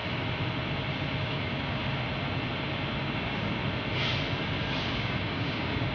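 Centrifugal oil dryer running, its spinning basket and motor giving a steady whir, with a brief louder hiss about four seconds in.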